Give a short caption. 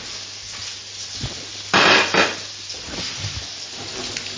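Salmon frying in butter in a pan: a steady sizzle.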